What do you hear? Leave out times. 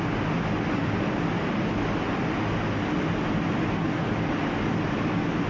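Glass screen-printing line with its roller conveyor running: a steady, even airy hiss over a low hum, with a faint high steady whine.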